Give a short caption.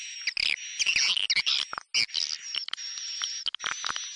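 Swiftlet lure call ('tarik senja', a dusk call for drawing swiftlets into a swiftlet house): dense, rapid chirping and twittering with a steady high-pitched tone running beneath. It is broken by many short, sudden gaps, as in an edited loop.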